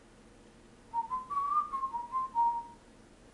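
A short whistled tune of several quick notes, stepping up in pitch and then back down, starting about a second in and lasting under two seconds, over faint hiss.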